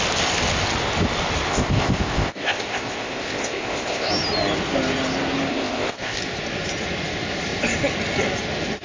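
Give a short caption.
Outdoor beach ambience of wind, surf and indistinct crowd chatter.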